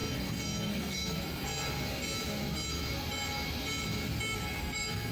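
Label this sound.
washer beeper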